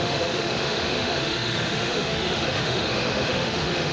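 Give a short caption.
A large wok of nasi goreng being stir-fried over a burner: a steady rushing noise of flame and sizzling, with the metal spatula scraping and tossing the rice.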